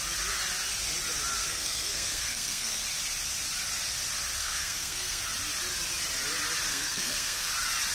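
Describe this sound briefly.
Dandelion hemisphere fountain nozzle running: a steady hiss of water spraying from the nozzle ring and splashing into the pool, with people talking faintly in the background.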